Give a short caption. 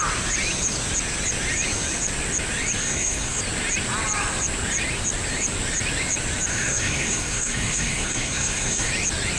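Countryside summer morning ambience.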